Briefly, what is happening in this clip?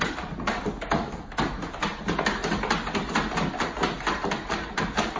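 Dog digging at the bottom of a plastic storage bin.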